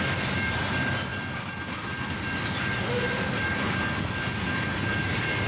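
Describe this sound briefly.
A freight train's tank cars rolling steadily past, with a continuous rumble and irregular clacks from the wheels over the rail joints. A steady high ringing tone carries on throughout.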